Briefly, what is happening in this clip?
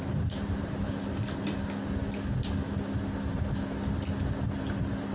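Close-miked eating by hand: wet squishy chewing of biryani rice, with scattered small clicks as fingers mix rice on the plate. A steady low hum runs underneath.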